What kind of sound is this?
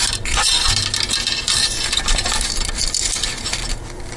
reel to reel tape machine tape and spool handling threading4 latch mechanism
reel, spool, handling